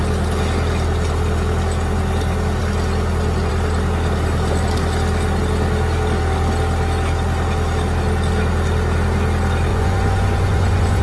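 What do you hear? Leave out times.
Garden tractor engine running steadily while it drives, with a deep drone and a few steady higher tones.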